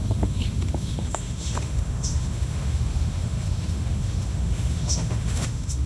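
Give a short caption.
Birds chirping, many short high calls scattered throughout, over a steady low background rumble.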